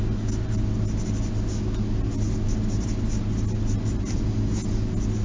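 Handwriting on lined spiral-notebook paper: the writing tip scratches in many short strokes as an expression is written out, over a steady low hum.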